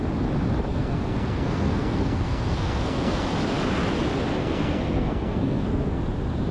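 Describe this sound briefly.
Strong wind buffeting the microphone over the steady rush of breaking ocean surf.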